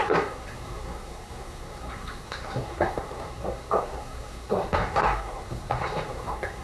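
Rummaging through a pile of makeup: palettes and cases knocking and clicking against each other in scattered, irregular knocks, with louder clatters at the start and about four and a half seconds in.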